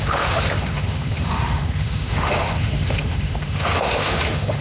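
Hooked fish thrashing and splashing in shallow, muddy pond water, heard as several irregular bursts of splashing over a steady low rumble.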